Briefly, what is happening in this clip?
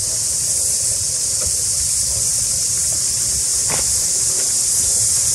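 A steady high-pitched hiss.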